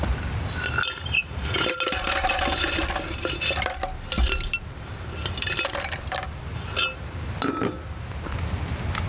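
Spent lumps of charcoal clinking and clattering as they are tipped out of a metal charcoal-extinguisher pot into a charcoal grill, with metal knocks from the pot. It is a string of separate clinks with a short ring to them.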